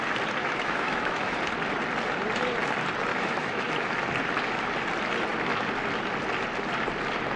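Large theatre audience applauding, a dense, steady clapping that keeps an even level.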